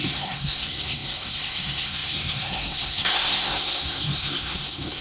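Floured pike belly pieces sizzling in a hot frying pan, a steady hiss that grows louder about two and a half seconds in as more fish goes into the pan.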